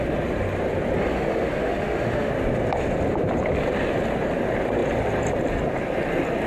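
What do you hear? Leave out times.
Steady wind rush on the microphone mixed with the engine and road noise of an Aprilia SXR 160 scooter riding at low speed on a rough road.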